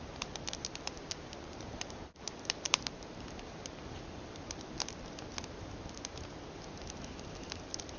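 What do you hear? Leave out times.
Small split-wood campfire crackling, with irregular sharp snaps over a faint steady hiss.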